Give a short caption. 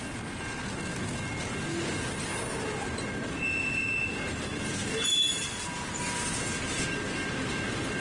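Double-stack intermodal freight train rolling through a level crossing.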